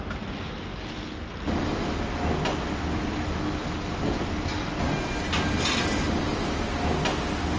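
Car assembly plant noise: a steady machine hum with scattered sharp clicks and clanks, the loudest about five and a half seconds in. The sound steps up louder about one and a half seconds in.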